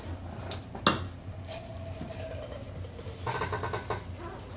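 Metal cocktail shaker with ice: a sharp metallic clink at the start, then a louder metallic knock about a second in as the shaker is handled and tipped to pour the chilled drink.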